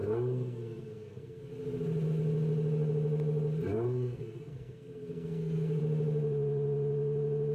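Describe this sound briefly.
Nissan 350Z 3.5-litre V6 at the exhaust tip with a Walker aftermarket midpipe fitted, running just after startup. It idles high, is given four short revs that rise and fall back quickly.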